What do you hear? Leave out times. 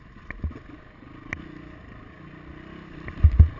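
Dirt bike engine running along a rough trail, its pitch rising and falling with the throttle. Repeated sharp knocks and clatter come as the bike hits bumps and roots.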